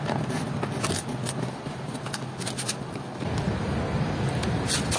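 Small sharp clicks and light scraping from a hand screwdriver and the plastic switch housing as the right handle switch of a Yamaha NMAX is screwed back onto the handlebar, over a steady low hum.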